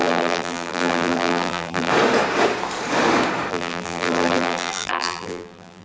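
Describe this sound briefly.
Ice machine dispensing ice.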